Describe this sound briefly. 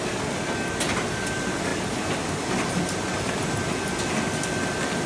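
Fully automatic sheet-fed square-bottom paper bag machine (ZD-QFP20) running in production.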